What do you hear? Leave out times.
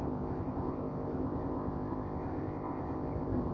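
Steady low rumble of city ambience with a constant hum running through it.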